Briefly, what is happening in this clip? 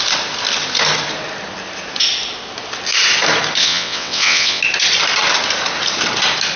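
Parts of a dismantled fluorescent light fixture being handled on its sheet-metal housing: the metal lampholder rail and fittings clatter and knock.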